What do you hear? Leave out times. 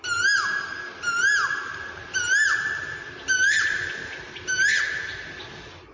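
Asian koel calling.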